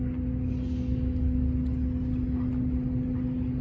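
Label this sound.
background rumble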